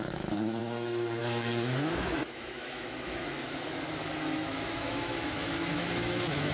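Rally car engine passing at speed on gravel: the note drops as the car goes by, then climbs as it accelerates away, and cuts off abruptly about two seconds in. After that a quieter engine is heard in the distance, growing louder near the end as a car approaches.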